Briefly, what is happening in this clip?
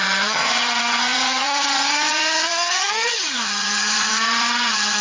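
Traxxas TRX 2.5R nitro two-stroke engine in a Revo RC truck running, blipped with the throttle over and over.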